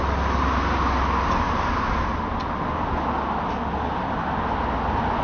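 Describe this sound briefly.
Street traffic noise.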